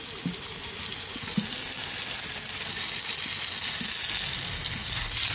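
A steady hissing wash of noise that grows slowly louder and cuts off suddenly at the end.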